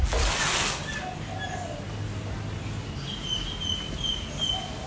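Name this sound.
bird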